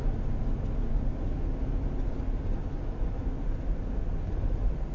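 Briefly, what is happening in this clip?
Cab noise of a 16-foot moving van towing a car carrier at highway speed: a steady low rumble of engine and road, with the engine's hum shifting in pitch now and then.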